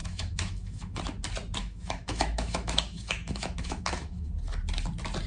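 Tarot cards being shuffled and handled: a rapid, irregular run of soft clicks and flicks.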